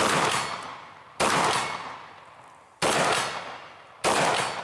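Four shots from a Fostech Origin 12 SBV, a gas-operated semi-automatic 12-gauge, fired at a steady pace a little over a second apart, each followed by a trailing echo.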